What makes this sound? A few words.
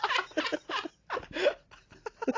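laughter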